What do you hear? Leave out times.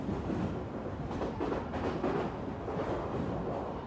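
Odakyu 3000 series electric train heard from inside the passenger car while running and picking up speed.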